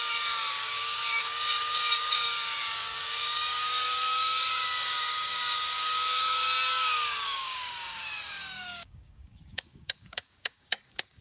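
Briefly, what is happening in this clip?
Small electric rotary carving tool with a burr spins up and runs with a steady high whine as it grinds rotten wood out of a fig bonsai's hollowed trunk.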